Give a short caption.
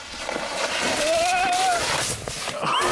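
A rushing hiss of a plastic sled sliding over snow and ice builds up.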